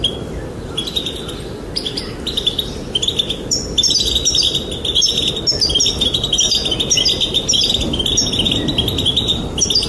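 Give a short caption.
European goldfinch calling.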